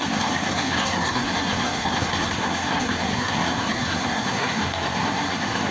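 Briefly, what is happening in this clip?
Tractor diesel engine running steadily under load as it drives a rotary tiller through a flooded field.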